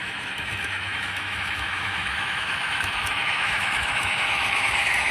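N scale Rapido BC Rail C40-8M model locomotive running with its DCC sound decoder, diesel engine sound from its tiny onboard speaker mixed with the train's running noise on the track. It grows steadily louder as the locomotive comes close.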